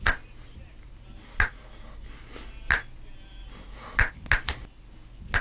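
Finger snaps picked up by a large-diaphragm condenser microphone: three single sharp snaps about a second and a half apart, then a quick run of three, then one more.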